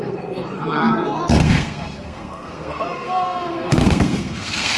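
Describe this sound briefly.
Aerial fireworks bursting overhead.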